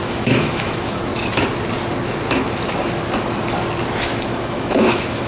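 Hands squeezing and kneading grated boiled potato with spices in a metal plate: soft, irregular squishes and light taps, the loudest about four and a half seconds in.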